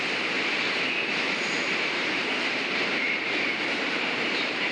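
New York City subway train running through the station out of view: a steady, loud rumble of wheels on rails with no let-up.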